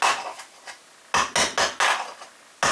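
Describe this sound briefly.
Carving gouge cutting into the hollow of a wooden plate, in quick bursts of sharp clicking cuts with short pauses between them.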